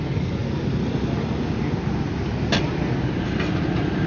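Steady low rumble of road traffic passing close by, with a single sharp metallic clink a little before three seconds in.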